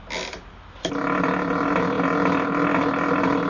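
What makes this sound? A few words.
rose engine machine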